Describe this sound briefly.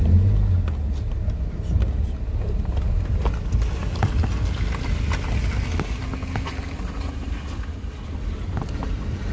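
Engine and tyre noise of a moving car heard from inside the cabin: a steady low rumble whose pitch rises and falls as the engine changes speed, with a few brief knocks from the rough, patched road surface.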